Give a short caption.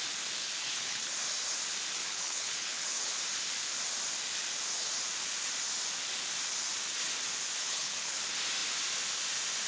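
Soda blasting nozzle hissing steadily as it blasts scale off a stainless steel heat exchanger plate. It is a continuous rush of compressed air and soda media, swelling slightly now and then as the nozzle moves.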